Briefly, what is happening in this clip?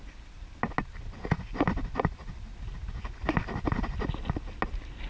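Bicycle rattling over a cracked paved path.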